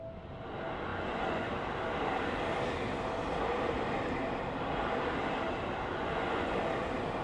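Seibu Shinjuku Line electric commuter train running past over a level crossing. Its loud, steady wheel and running noise builds about half a second in. The crossing's warning bell rings at the start and is soon drowned out.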